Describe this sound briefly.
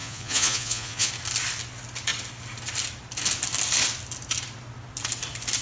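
A scraper drawn in short strokes along the edge of a resin-coated panel, wiping off dripping epoxy: a run of scratchy strokes.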